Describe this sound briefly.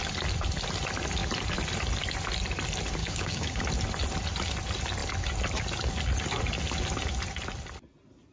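Chapli kebab patties shallow-frying in hot oil in a frying pan: steady sizzling with dense crackle.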